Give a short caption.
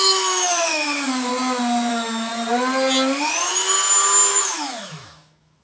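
Dremel rotary tool in a drill-press stand spins up to a steady high whine.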